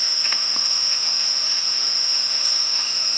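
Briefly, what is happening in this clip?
Night chorus of crickets and other insects, a steady, unbroken high-pitched drone.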